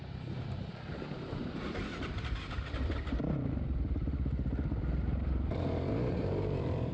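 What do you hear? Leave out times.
Off-road dirt bike engines running as the bikes are ridden over a rough trail, the revs rising and falling with the throttle.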